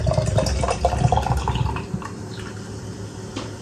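Beer pouring from a can into a tilted glass, splashing and glugging for about two seconds, then going softer as the pour eases.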